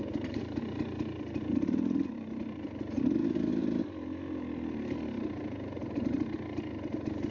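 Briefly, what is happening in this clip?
Dirt bike engine running at low to moderate revs on rocky single track, the throttle opening and closing so the pitch rises and falls, with a few brief drops where the rider backs off.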